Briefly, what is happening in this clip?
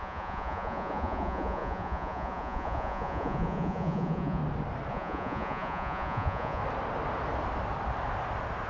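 Road traffic: motor vehicle engines running with a steady low hum and tyre noise.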